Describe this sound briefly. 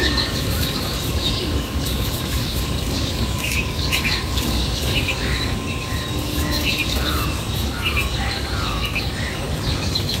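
Outdoor street ambience.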